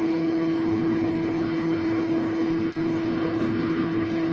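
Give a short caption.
Steady drone of a jet airliner's turbofan engines heard inside the cabin while climbing after takeoff: a constant low hum over a rushing noise.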